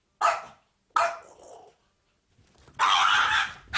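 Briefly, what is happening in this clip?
A cat and a French bulldog squabbling: a few short sharp cries.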